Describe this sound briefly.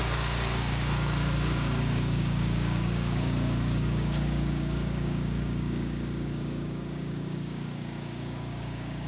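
BCS 749 two-wheel tractor's engine running steadily while driving its water pump attachment to pump water.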